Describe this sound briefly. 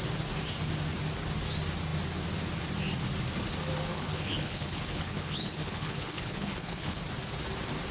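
Steady high-pitched chorus of crickets and other insects in summer woods, with a few faint short chirps scattered through it.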